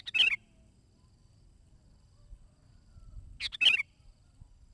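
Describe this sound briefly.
Sooty-headed bulbul calling.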